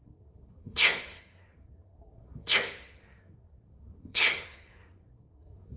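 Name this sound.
breathing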